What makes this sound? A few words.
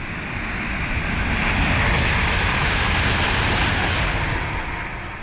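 whoosh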